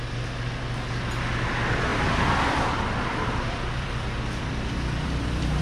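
Road traffic: a passing vehicle's noise swells to a peak about one and a half to two and a half seconds in and fades again, over a steady low hum.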